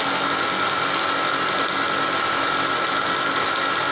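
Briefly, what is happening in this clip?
Wood lathe running with a steady hum while a hand-held chisel cuts a spinning wooden spindle.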